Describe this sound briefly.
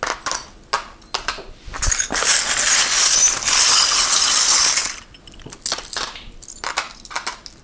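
Small charms rattling and clinking together as they are shaken in a container: two long spells of continuous jangling, with runs of separate small clinks between and after them.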